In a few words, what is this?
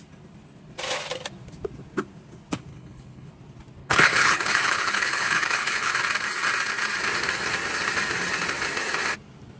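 blender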